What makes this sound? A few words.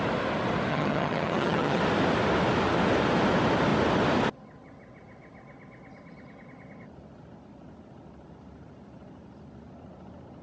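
surf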